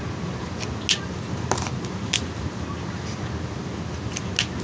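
Four sharp clicks from Copic markers being handled, the caps snapping, over near silence; the loudest click comes about a second in and the last near the end.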